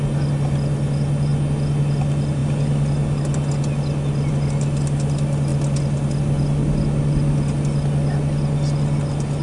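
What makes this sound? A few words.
hum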